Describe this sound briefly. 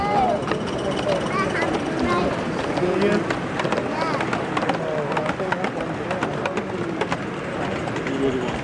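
Crowd chatter in a large hall.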